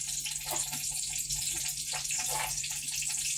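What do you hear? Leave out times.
Steady hiss of water running from a kitchen tap, with a faint low hum underneath and a few soft knocks.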